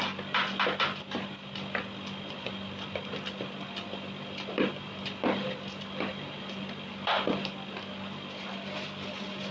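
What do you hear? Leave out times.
Clicks and taps of hands working with utensils and packaging at a kitchen counter.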